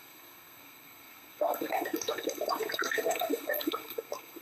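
Bubbling in a glass of water as a person exhales through a drinking straw into it, a breathing exercise. The faint stream of irregular bubble pops starts about one and a half seconds in.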